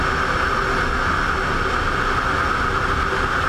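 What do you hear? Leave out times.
Motorcycle cruising at a steady speed, its engine note under a constant rush of wind on the helmet-mounted camera, with no revving or gear changes.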